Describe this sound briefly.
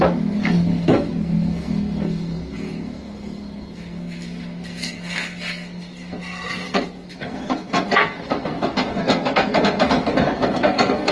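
Sawmill machinery running.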